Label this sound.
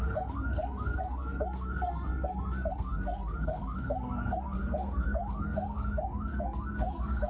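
siren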